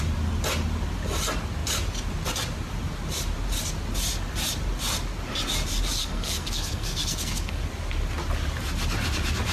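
A Unison Colour soft pastel stick scratching in short, quick strokes across UART sanded pastel paper, a few strokes a second and faint, as a new tone of red is laid over earlier layers on a drawn apple.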